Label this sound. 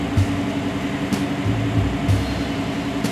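retractable roof mechanism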